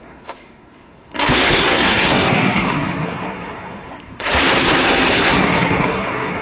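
Two short bursts of fire from a Mk 19 40 mm automatic grenade launcher, the first about a second in and the second about three seconds later. Each burst lasts about a second and rolls away in a long fading echo.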